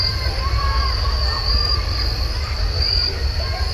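Crickets chirping steadily in a high, shimmering band that swells and fades every half second or so, over a low rumble on the microphone.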